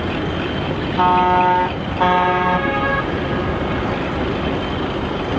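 Heavy dump truck driving with a steady engine rumble, its horn honking twice: a short toot about a second in, then a longer one about a second later.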